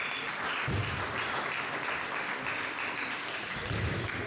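Spectators applauding a point just won, a steady spell of clapping.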